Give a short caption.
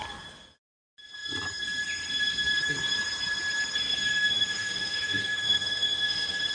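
Steady high-pitched insect drone, typical of cicadas in tropical forest.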